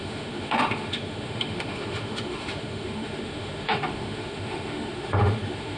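Three separate sharp knocks of kitchen objects being handled, the last a duller thud, over a faint steady background hum.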